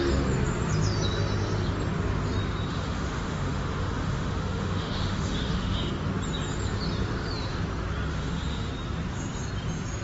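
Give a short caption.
Small birds chirping and twittering on and off.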